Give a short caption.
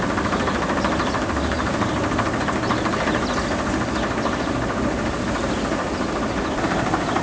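Steady mechanical hum with a hiss, running evenly without pause.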